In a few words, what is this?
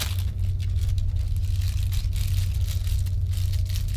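plastic wrapper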